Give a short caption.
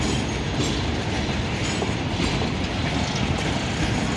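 Long freight train of covered goods wagons rolling past: a steady low rumble with the wheels clicking over rail joints.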